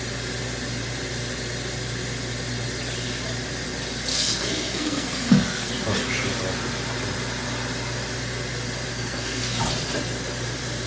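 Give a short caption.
Kitchen tap running faintly as bottles are filled with tap water, with a few scattered knocks as the bottles are handled. Late on, a faint note rises as a bottle fills up.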